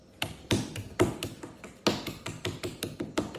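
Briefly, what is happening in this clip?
Turquoise slime being squeezed, kneaded and stretched by hand.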